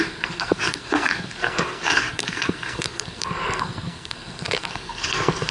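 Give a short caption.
Pony biting into and chewing an apple taken from a hand, an irregular run of sharp crunches and crackles.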